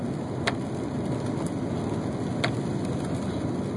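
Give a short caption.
Steady road and rain noise inside a moving car's cabin.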